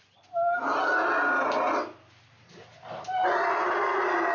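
Young elephants calling: two loud, rough calls of about a second and a half each, the first about half a second in and the second just after three seconds.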